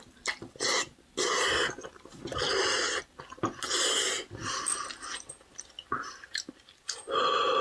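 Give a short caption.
A person slurping and chewing a forkful of hot instant noodles.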